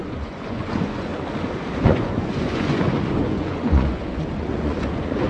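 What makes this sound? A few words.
ocean waves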